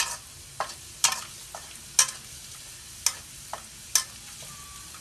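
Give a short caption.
Shellfish stirred in a hot pan.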